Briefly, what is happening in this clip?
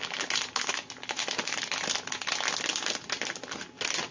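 Plastic film candy bags crinkling as they are handled and squeezed in the hands.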